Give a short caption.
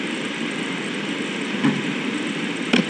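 Steady hiss of room and recording noise.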